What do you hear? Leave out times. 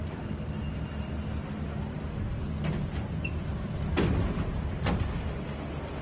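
Steady low rumble of a stopped Concarril NS-88 metro train.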